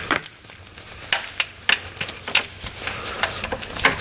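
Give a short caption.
Ratchet wrench clicking in short, irregular runs while tightening a starter's lower mounting bolt from beneath the car.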